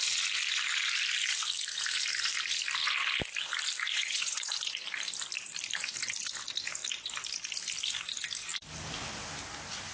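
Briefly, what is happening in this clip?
Gulab jamun dough balls deep-frying in hot oil in an iron kadai.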